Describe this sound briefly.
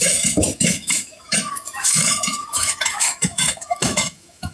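Hand-held digging bar jabbing and scraping into dry, stony soil in quick, irregular strikes, with loose earth and grit rattling: digging out a wild kapari tuber.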